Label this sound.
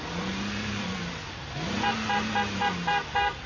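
car horn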